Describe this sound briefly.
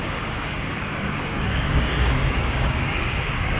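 Steady street traffic.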